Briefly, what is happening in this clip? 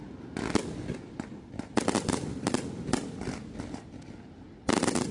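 Fireworks display going off: a continuous series of sharp bangs and deeper booming bursts, with runs of rapid crackling reports packed between them.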